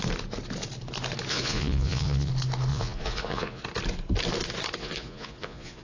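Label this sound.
paper wrapper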